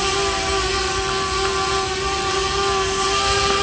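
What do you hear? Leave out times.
DJI Spark quadcopter's motors and propellers whining steadily in several tones at once.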